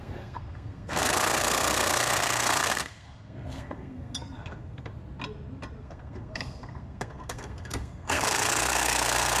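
Impact wrench hammering in two runs of about two seconds each, running down the bolts and nuts that hold the weight distribution ball mount to its shank. Between the runs come light metallic clicks and clinks of tools on the hitch.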